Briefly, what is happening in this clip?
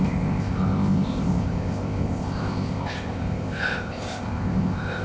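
Soundtrack of a dance film.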